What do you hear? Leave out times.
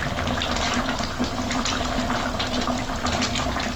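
Thick rajma curry simmering in a pan: faint bubbling and popping, over a steady low hum.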